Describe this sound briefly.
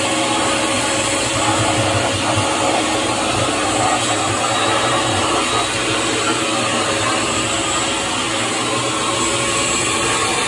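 An electric motor-driven machine runs steadily and evenly.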